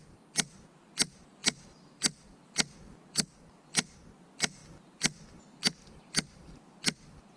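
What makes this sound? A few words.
air rifle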